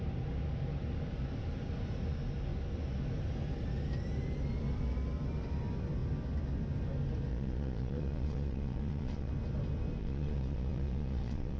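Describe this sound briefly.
Airbus A320 jet engines heard from the cockpit as a steady low rumble.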